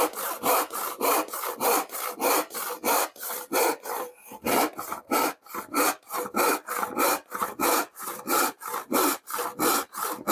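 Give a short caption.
An 8-point hand rip saw cutting along the grain of a pine board, with steady, even back-and-forth strokes and a few brief pauses.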